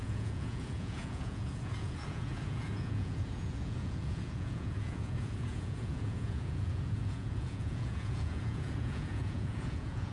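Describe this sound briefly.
Double-stack intermodal freight cars rolling past on the track: a steady, loud rumble of steel wheels on rail.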